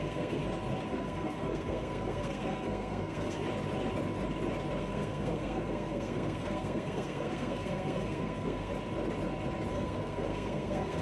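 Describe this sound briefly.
Newtec Celox-P-UHD optical potato sorting machine running, with small potatoes clattering off its conveyor into a steel hopper over a steady mechanical rumble.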